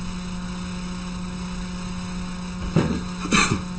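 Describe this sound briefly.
Steady electrical mains hum in the recording.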